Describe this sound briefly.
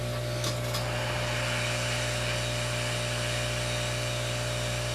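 Brief clatter.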